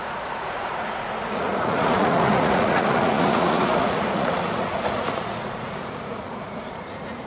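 A train passing by: its rumbling noise swells up about one and a half seconds in, peaks, and fades away over the next few seconds, over a steady low hum of city background.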